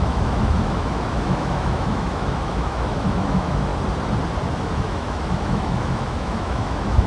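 Wind buffeting the microphone: a steady rushing noise with gusty low rumbles.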